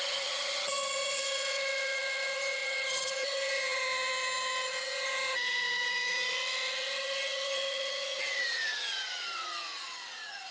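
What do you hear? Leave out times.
Compact trim router cutting cedar cladding: the motor spins up with a rising whine, runs at a steady high whine while it trims the edge of a hole.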